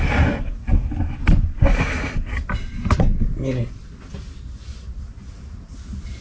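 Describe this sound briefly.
Camera handling noise while a phone is lowered into a narrow concrete shaft: three sharp knocks with rustling and scuffing between them.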